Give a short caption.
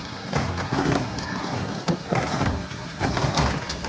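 Mack MRU garbage truck with a McNeilus rear-loader body at work, with its diesel engine running throughout. Repeated knocks and bangs come from carts and the hopper.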